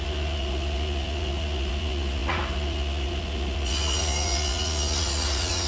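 Table saw running steadily, then from about three and a half seconds in its blade rips a bevel along a wooden slat, a harsh cutting noise over the motor hum. A light knock comes just under two and a half seconds in.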